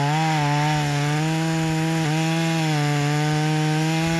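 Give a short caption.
Small 3800-model two-stroke chainsaw running at full throttle while cutting through a log, its pitch wavering as the chain bites into the wood.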